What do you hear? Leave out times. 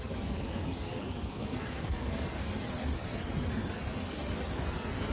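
The Manjira River in flood, its turbulent water rushing steadily over rapids.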